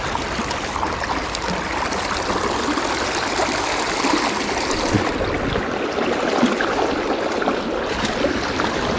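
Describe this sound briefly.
River water running steadily, a continuous rush of flowing water.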